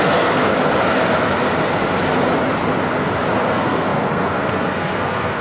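Emirates Airbus A380's four jet engines running at approach power just after it passes low overhead with its landing gear down. The steady rushing noise fades slowly as the airliner flies away.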